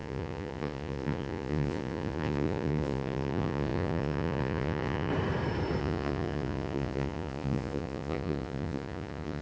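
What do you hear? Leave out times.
A train running along the track.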